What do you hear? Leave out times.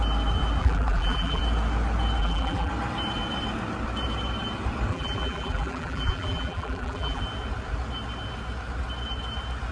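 Snowplow pickup truck backing up.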